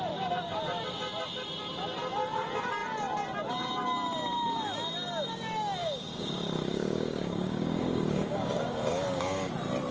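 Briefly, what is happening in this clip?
A slow procession of many motorcycles and scooters riding past, engines running under a crowd of people shouting, with horns sounding.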